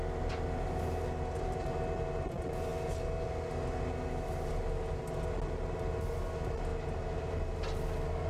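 Cat 299D compact track loader's engine running steadily under load while its hydraulic industrial brushcutter spins, cutting grass and brush: a constant drone with several steady whining tones over it, and a few faint ticks.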